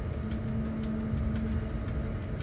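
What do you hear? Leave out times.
Cab noise of a ChS4 electric locomotive under way: a steady low rumble of the running train.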